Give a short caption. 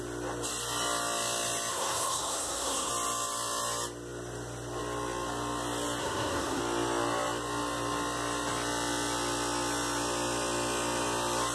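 A few light knocks.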